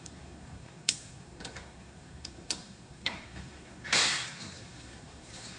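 Scattered small sharp clicks and taps from hands handling the 3D printer's extruder parts, with a louder short scraping rustle about halfway through, over a low steady hum.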